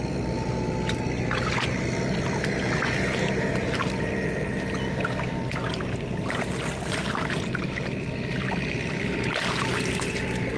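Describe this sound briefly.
Shallow water sloshing and splashing, with many short sharp splashes and clicks over a steady low hum.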